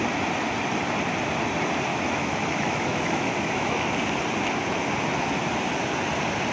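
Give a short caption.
Muddy water rushing and churning over a low bank of rocks and rubble, a steady, even rush of white water.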